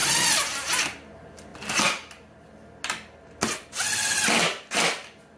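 DeWalt 20-volt cordless impact driver run in about six short trigger pulls, a fraction of a second to nearly a second each, its motor pitch rising and falling with each pull. It is driving bolts that fasten a hip-restraint bracket to a golf-cart seat base.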